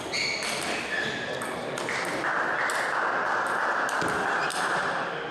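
Table tennis ball clicks and high squeaks of shoes on the court floor as a rally ends, then a louder, even rushing noise for about three seconds.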